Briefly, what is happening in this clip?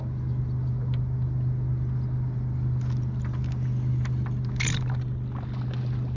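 A steady low drone.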